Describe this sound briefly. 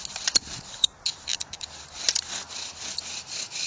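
Bow drill: a lodgepole pine spindle spun back and forth in a lodgepole pine hearth board, a rhythmic scraping rub with each stroke of the bow.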